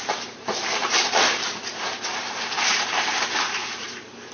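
Wrapping paper rustling and tearing as a gift is unwrapped, in irregular crinkly bursts that die down near the end.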